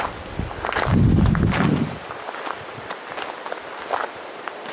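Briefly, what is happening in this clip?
Footsteps on a gravel trail, a steady walking sequence of crunching steps.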